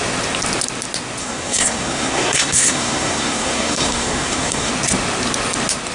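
Small plastic building bricks clicking and clattering as they are picked up off a table and snapped onto a block figure: sharp irregular clicks, with a louder pair about two and a half seconds in.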